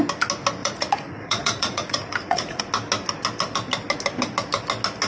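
Wire whisk beating raw eggs in a ceramic bowl, the wires clicking against the sides of the bowl. The strokes are sparse at first, then settle into fast, even clicking, about six or seven a second, from about one and a half seconds in.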